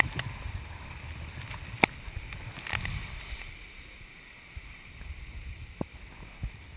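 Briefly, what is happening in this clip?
Water rushing and a rider's body rumbling along a fibreglass water slide.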